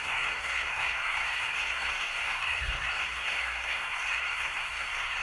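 Congregation applauding, heard as an even hiss of many claps, with one short low thump about two and a half seconds in.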